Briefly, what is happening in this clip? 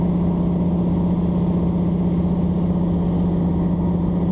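Single-engine bush plane's piston engine and propeller droning steadily in level flight, heard inside the cabin.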